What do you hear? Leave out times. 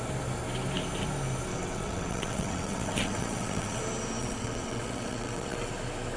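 Mitsubishi Pajero Mini's 0.7-litre turbo engine running steadily under load as its wheels spin in deep mud: the vehicle is stuck in a rut.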